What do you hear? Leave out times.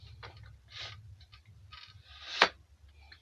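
Light clicks and scrapes of metal parts being handled on a home-built metal lathe.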